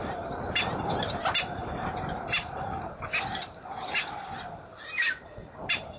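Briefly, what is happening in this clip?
Wild birds calling around a bush: many short, sharp calls at irregular intervals.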